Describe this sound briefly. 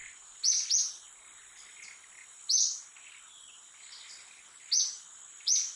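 Forest ambience: a steady high insect drone under short, sharp bird chirps. Each chirp is a quick falling note.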